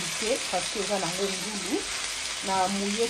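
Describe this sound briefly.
Pork steaks sizzling steadily in a grill pan, with a fork moving among them. A person's voice rises and falls over the frying.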